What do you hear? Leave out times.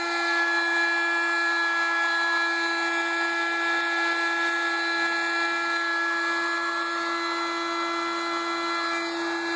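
Handheld heat gun running with a steady pitched motor-and-fan hum while shrinking heat-shrink tubing onto a strap.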